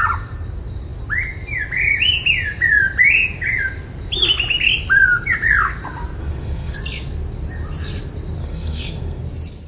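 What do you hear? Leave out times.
Woodland songbirds singing: many quick, varied warbling phrases one after another, over a steady high, fast-pulsing trill.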